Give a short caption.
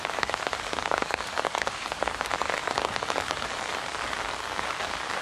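Heavy rain falling steadily, a dense hiss of countless drops hitting the ground and nearby surfaces.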